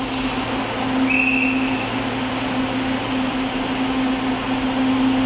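Metro train standing at a platform with a steady electrical hum over a constant rushing noise, while its doors open for boarding. A brief high tone sounds about a second in.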